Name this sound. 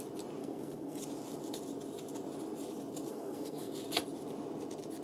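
crinkling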